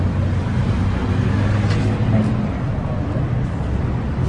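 Steady street traffic noise, with the low, even hum of an engine running close by.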